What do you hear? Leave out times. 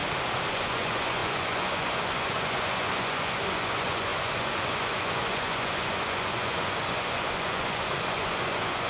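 Rocky mountain stream rushing over small cascades between boulders: a steady, unbroken rush of white water.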